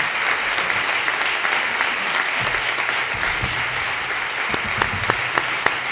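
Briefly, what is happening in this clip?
An audience applauding a speaker.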